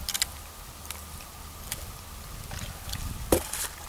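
A few faint clicks, then a sharp knock about three and a half seconds in as a paper drink cup is set down, over a low background rumble.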